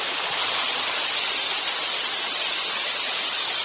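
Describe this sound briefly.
Small waterfall and rocky stream rushing steadily over stones.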